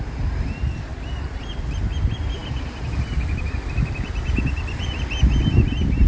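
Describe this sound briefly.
Wind buffeting the microphone over low surf.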